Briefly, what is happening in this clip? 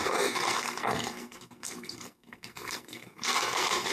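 Clear plastic packaging crinkling and crackling as hands unwrap a small die-cast toy car.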